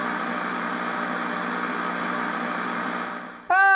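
Steady noise and hum with several steady tones, fading out about three and a half seconds in. Then, just before the end, a person's voice calls out loudly on one held note.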